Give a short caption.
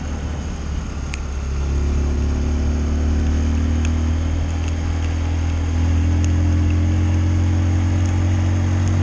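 Honda CRF150L's single-cylinder four-stroke engine running as the motorcycle is ridden, its note stepping up and down several times, over steady wind and road noise.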